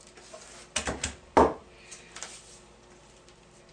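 Sharp clicks and knocks from a pneumatic staple gun and wooden beehive frames being handled on a workbench. A quick cluster comes about a second in, the loudest knock follows just after, and then a couple of fainter clicks.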